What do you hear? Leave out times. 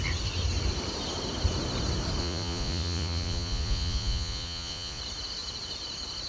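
Tropical rainforest ambience: a steady high insect drone under clusters of short, falling chirps from frogs.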